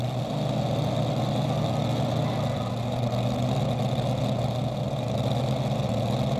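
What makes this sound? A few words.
pulling tractor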